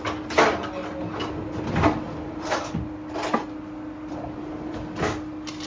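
Kitchen handling noises: a series of separate knocks and clatters of utensils and containers being picked up and set down, over a faint steady hum.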